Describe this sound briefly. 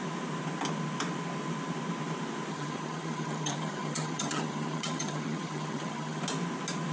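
Irregular light metallic clicks and taps of hand tools working a front brake line fitting on a 2003 Volvo XC70, over a steady hum with a faint high tone.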